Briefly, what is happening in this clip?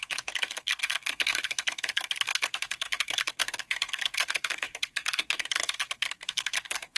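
Steady two-handed typing on a mechanical keyboard fitted with Zeal Clickiez 40g clicky switches, Oshid Amber polycarbonate OSA-profile keycaps, an FR4 plate and a Tofu60 aluminum case: a dense, unbroken stream of keystroke clicks.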